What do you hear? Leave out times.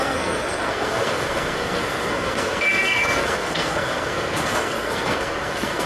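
Inside a Volvo Olympian double-decker bus, the running engine and drivetrain drone with scattered body rattles.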